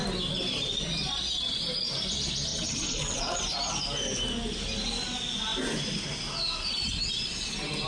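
Many caged canaries chirping and trilling together, with a fast trill about two and a half seconds in.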